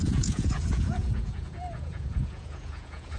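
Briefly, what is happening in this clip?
A Spanish Water Dog panting close to the microphone, with wind rumbling on the mic.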